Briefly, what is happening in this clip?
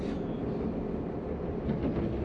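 Steady low rumble of a boat's engine running, with a few faint light ticks over it.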